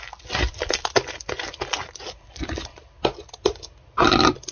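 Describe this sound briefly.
Slime being squeezed, stretched and pressed by hand, its trapped air bubbles popping in irregular clusters of sharp clicks, with quiet gaps between.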